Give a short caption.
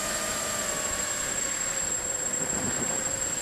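Brushless motors and propellers of a 250-size FPV racing quadcopter, recorded from its onboard camera.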